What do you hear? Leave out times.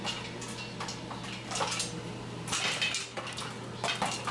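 Popcorn popping inside a covered metal pot on a stovetop: a dense, irregular patter of sharp pops and ticks against the lid and walls. A steady low hum runs underneath.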